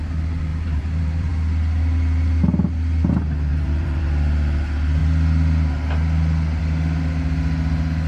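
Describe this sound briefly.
Kobelco SK60-C 6-tonne excavator's diesel engine idling steadily.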